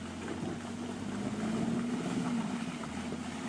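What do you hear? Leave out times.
Off-road 4x4 truck engine revving as it churns through a mud bog, with mud and water splashing and sloshing around the tyres.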